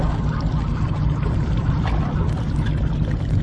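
A boat's engine running, a steady low drone, with water sloshing against the hull.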